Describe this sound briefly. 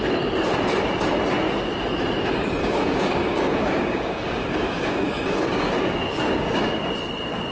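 New York City subway R train pulling into the station and slowing to a stop: wheels knocking over rail joints, with a steady high squeal as it brakes.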